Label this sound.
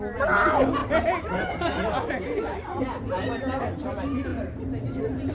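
chatter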